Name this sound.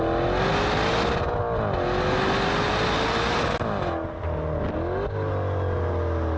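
car exhaust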